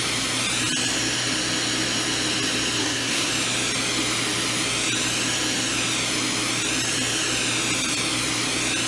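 Gas torch flame hissing steadily as it heats glass rods, the hiss slowly wavering in pitch, over a steady low hum.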